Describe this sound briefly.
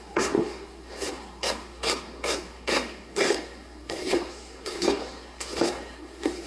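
Chef's knife dicing onions on a wooden cutting board.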